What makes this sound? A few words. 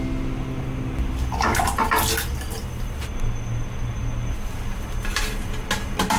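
water splashing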